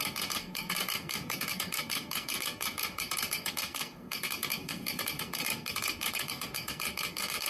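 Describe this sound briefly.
Telegraph key and sounder clicking in rapid, irregular Morse patterns, with a few short pauses between groups: a railway delay telegram being sent by hand.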